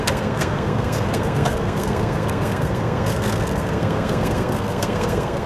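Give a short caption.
Vehicle driving on an unpaved road.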